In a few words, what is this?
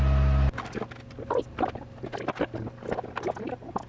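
handling noise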